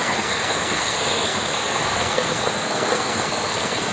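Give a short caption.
Heavy rain pouring down steadily, a dense even hiss of downpour on pavement and surfaces.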